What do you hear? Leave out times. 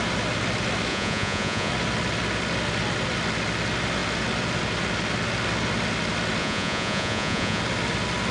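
Diesel engines of a John Deere 5310 and a Sonalika tractor running steadily while the two tractors are chained together in a tug-of-war.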